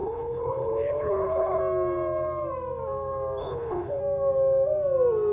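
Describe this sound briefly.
Wolf howling: several long, overlapping howls at different pitches, sliding slowly up and down.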